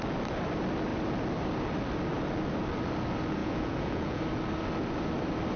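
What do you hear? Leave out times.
Honda CBR1000 inline-four motorcycle being ridden: a steady rush of wind and road noise.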